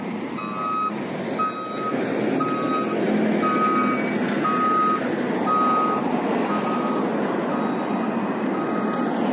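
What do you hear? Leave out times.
Motor grader reversing, its back-up alarm beeping steadily over the running diesel engine.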